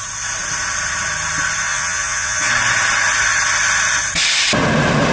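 Pressure cooker venting its steam through the release valve after cooking: a loud, steady hiss that grows stronger about four and a half seconds in, when a rush of steam buffets the microphone.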